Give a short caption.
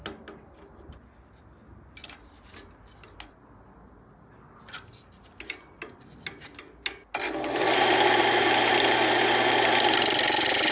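A few light clicks and knocks as the walnut plate is fitted to the metal lathe chuck.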